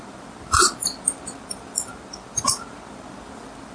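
A few faint, separate computer keyboard key presses, about six scattered clicks within two seconds, with near silence around them.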